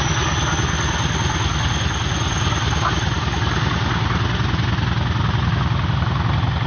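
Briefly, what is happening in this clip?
Class 20 diesel locomotive working under power as it approaches: the English Electric eight-cylinder engine running heavily, with a turbocharger whistle that climbs steadily in pitch the whole time, the sound growing louder as the locomotive nears.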